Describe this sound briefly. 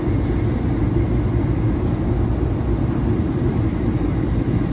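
Airliner cabin noise during the descent to land: a steady, unbroken rush of engines and airflow heard inside the cabin, heaviest in the low end.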